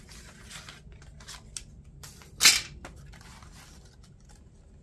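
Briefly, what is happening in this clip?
Paper scraps rustling, sliding and crinkling as they are picked up and laid down by hand, in scattered short crisp bursts.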